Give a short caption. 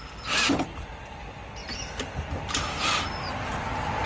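Reassembly work on a riding mower. A small motor whirs in several short bursts, mixed with scattered clicks and knocks from parts and fasteners being fitted.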